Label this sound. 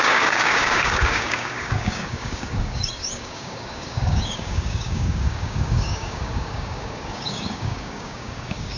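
applause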